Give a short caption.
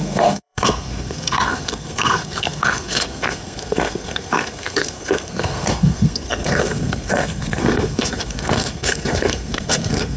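Close-up biting and chewing of wet chalk paste: a steady run of crisp crunches and sharp clicks from the mouth.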